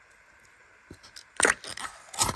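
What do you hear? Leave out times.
Thin plastic bottle crinkling and crackling as hands squeeze and twist it to work slime out: irregular soft crackles and clicks, with a few louder ones now and then.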